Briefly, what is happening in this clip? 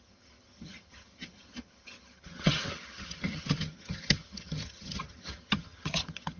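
Folding knife blade scraping and picking at a log wall and the moss chinking packed between the logs.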